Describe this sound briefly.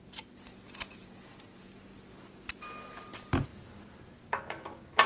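Small metal clicks and clinks of bicycle crankset parts, Shimano Deore crank arms, chainring and chainring bolts, being handled and fitted.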